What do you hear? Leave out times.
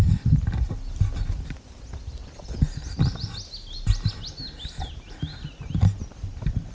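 Footsteps on a dry dirt woodland path, irregular steps and scuffs.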